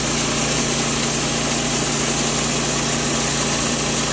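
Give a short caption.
Woodland Mills HM122 bandsaw mill running steadily, its engine-driven blade sawing through a pecan log.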